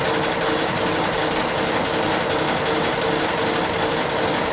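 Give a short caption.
Steam engine running steadily, its rods, cranks and valve gear making a continuous even mechanical clatter, with a steady whine underneath.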